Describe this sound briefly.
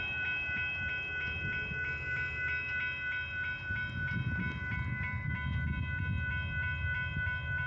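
Railroad grade-crossing warning bell ringing steadily, a set of high ringing tones that keep going.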